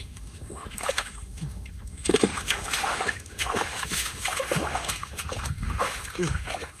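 Hands groping through shallow muddy water, sloshing and splashing it in irregular small bursts.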